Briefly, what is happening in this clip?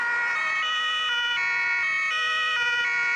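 German two-tone emergency-vehicle sirens (Martinshorn) on approaching rescue vehicles, sounding loudly as high and low notes alternating in a steady rhythm, with more than one horn sounding out of step.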